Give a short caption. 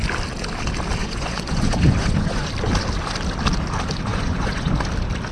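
Water pouring from a plastic jerrycan and splashing onto dry earth and straw, a steady hiss with a low rumble underneath that swells a few times.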